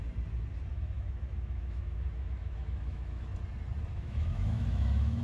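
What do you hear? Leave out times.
Three-wheeled motorcycle's engine running as it rolls slowly along, a steady low rumble that swells briefly a few times.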